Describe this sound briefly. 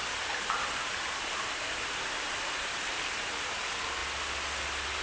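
Indoor mall fountain's single vertical jet splashing back into a shallow pool: a steady hiss of falling water.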